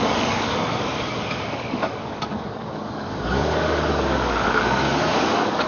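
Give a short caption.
A motor vehicle driving past close by.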